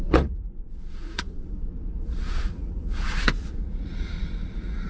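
A car door shutting with a single solid thump about half a second in, over the steady low hum of the idling car. Lighter clicks and soft rustles follow.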